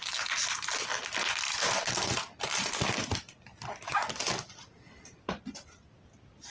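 Foil trading-card pack wrapper crinkling and crackling, dense for about three and a half seconds, then thinning to a few scattered crackles.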